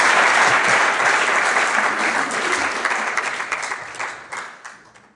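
Audience applauding, gradually fading away and stopping about five seconds in.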